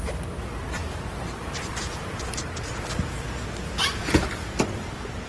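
Low, steady rumble of handling noise from a handheld camera being carried, with a few sharp knocks between about three and a half and four and a half seconds in.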